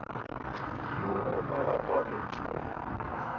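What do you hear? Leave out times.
Steady road and engine noise of a moving car heard from inside the cabin.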